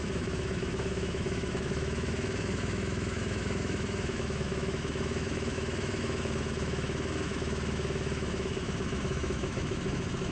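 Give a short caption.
Stage 2 Honda GX200 single-cylinder engine on a Tillotson TCT mechanical fuel injection carburettor, running steadily while it warms up before tuning.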